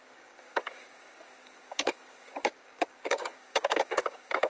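Typing on a laptop keyboard: scattered single keystrokes at first, then quicker runs of key clicks near the end.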